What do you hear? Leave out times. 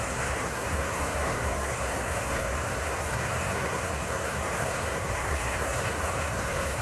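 Public fountain's water jets spraying and splashing down into the basin: a steady, even rush of falling water.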